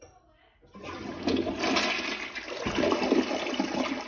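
Glacier Bay toilet flushing: after a quiet second, a loud rush of water starts about a second in and carries on as the bowl swirls and drains, a decent flush.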